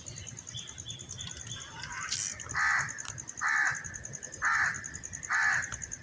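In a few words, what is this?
crow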